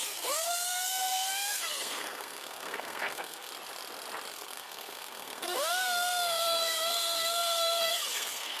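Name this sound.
sawmill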